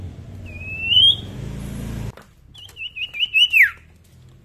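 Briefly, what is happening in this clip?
Caged iora (sirtu/cipoh) calling.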